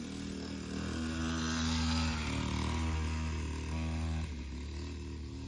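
Small child's dirt bike engine running at an even, low speed as the bike rides around. It grows louder about half a second in as the bike comes close, then drops back near the end as it moves away.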